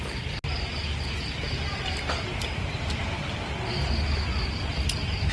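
A steady high-pitched insect drone over a low rumble, with a few faint clicks of a metal fork against a bowl during eating. The sound briefly cuts out just before half a second in.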